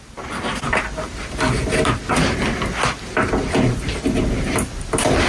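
RCA plugs being pushed into the rear analog input jacks of a Pioneer D-05 DAT deck, with cable rubbing and small clicks as the lead is handled. The sharpest clicks come near the end as the plugs seat.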